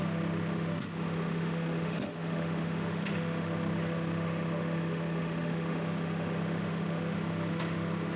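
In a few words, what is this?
microwave oven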